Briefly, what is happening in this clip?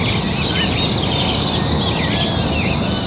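Birds chirping and calling, many short chirps over a steady high-pitched whine.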